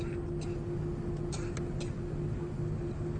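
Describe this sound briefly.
Cabin noise of an Airbus A340-300 taxiing, heard inside the cabin: a steady hum from its CFM56 engines at low power, with one clear tone held throughout.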